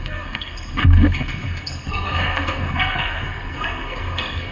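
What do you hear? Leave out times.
A futsal game in a reverberant indoor hall: repeated sharp knocks of the ball being kicked and bouncing off the hard court.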